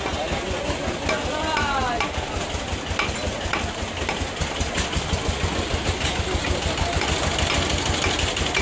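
Meat cleaver chopping beef on a wooden log chopping block: sharp knocks about every half second to a second, over the steady low rumble of an engine running.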